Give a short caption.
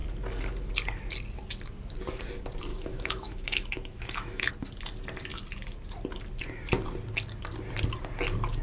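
Close-miked wet squishing and squelching of rice and oily mutton curry gravy being mixed and squeezed by hand, with chewing and many small wet clicks and lip smacks.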